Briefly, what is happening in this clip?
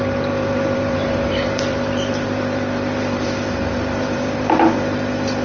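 Aquarium air line bubbling steadily into a water-filled plastic tub, over a steady low hum.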